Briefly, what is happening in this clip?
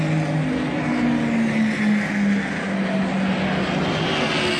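Race car engines passing one after another down the straight, several pass-bys with each engine's pitch falling as the car goes by, over a steady bed of engine and tyre noise.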